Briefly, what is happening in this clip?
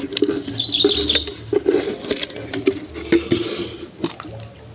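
Steady high-pitched insect drone.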